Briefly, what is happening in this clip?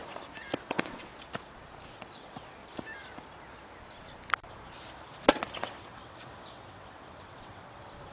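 Tennis balls being struck by rackets and bouncing on a hard court during rallies: a string of sharp pops.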